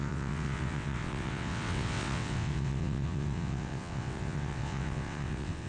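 Small waves washing in over the sand at the water's edge: a steady rush that swells about two to three seconds in, over a low steady rumble.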